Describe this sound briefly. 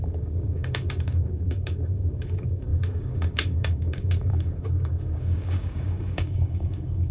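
A steady low rumble, like a vehicle running, with many irregular sharp clicks and rattles over it and two brief stretches of hiss.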